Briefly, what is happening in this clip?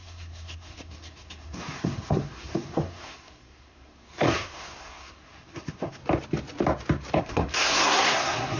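Kitchen handling sounds while working a semolina-dusted focaccia dough and its dark metal baking pan.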